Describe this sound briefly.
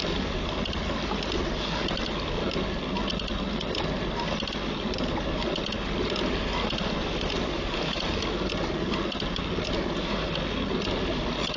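Kayak under way on the water.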